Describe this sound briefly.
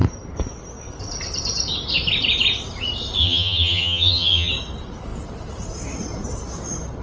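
A songbird singing.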